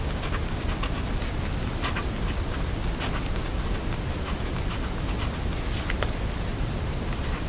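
Pen writing by hand on paper: faint, irregular scratches of the nib as the words are written, over a steady low background hum.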